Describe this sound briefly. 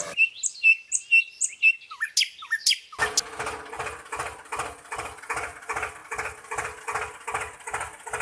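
A run of changing sounds.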